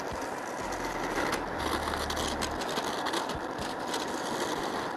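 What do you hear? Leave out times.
A benchtop wood lathe running while a skew chisel shaves a spinning wooden blank: a steady scraping hiss of the cut with scattered sharp ticks.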